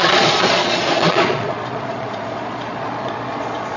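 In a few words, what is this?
baking tray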